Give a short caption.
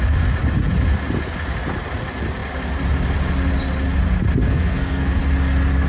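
Link-Belt 490 X4 crawler excavator's diesel engine running and working under varying load as it digs and swings, its note swelling and easing. Several knocks and clunks from the bucket scraping dirt and tipping its load into a side-dump trailer.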